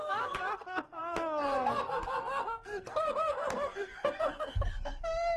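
Several people laughing hard in gasping, breathless bursts. One voice slides down in pitch about a second in, and a high, drawn-out squeal of laughter comes near the end.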